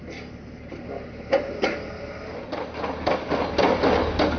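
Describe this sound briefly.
Heavy construction rig hammering.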